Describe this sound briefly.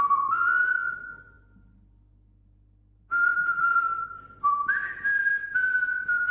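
A person whistling a tune in four phrases with short pauses between them; the notes step up and down within a narrow range.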